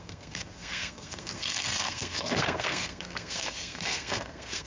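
Glossy magazine pages rustling and crinkling as a page is turned and pressed flat, in a run of irregular scrapes that is loudest about one and a half to two and a half seconds in.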